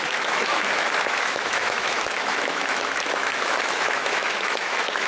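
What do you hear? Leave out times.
Audience applauding a symphony orchestra and singer.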